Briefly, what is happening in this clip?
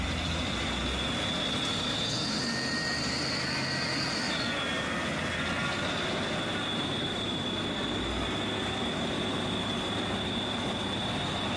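Heavy truck engine running hard under load.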